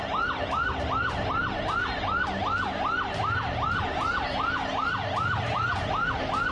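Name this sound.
siren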